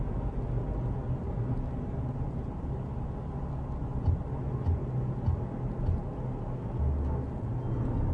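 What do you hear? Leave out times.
Steady low rumble of a car driving at highway speed: tyre, road and engine noise heard from inside the cabin.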